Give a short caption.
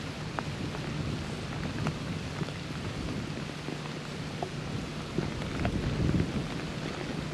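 Freezing rain falling on the woods: a steady hiss with scattered small ticks of ice hitting branches and dry leaves, over a low steady rumble.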